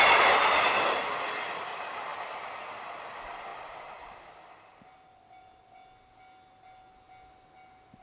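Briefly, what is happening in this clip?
Freight container train passing at speed.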